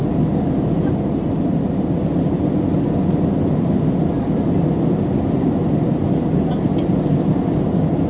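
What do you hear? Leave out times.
Jet airliner cabin noise in cruise: engine and airflow noise heard through the fuselage as a loud, steady, low drone.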